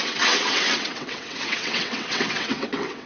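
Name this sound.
wrapping paper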